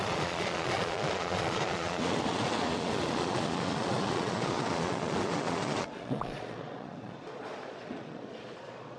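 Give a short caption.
Ocean surf washing onto a sandy beach.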